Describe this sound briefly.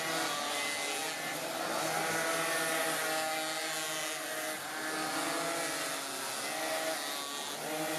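A pack of two-stroke minimoto pocket bikes racing, several small engines buzzing at once at high revs. Their pitches rise and fall as the riders go through the corners.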